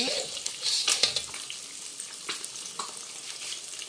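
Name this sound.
stirring spatula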